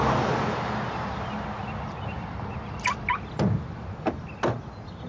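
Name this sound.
car tailgate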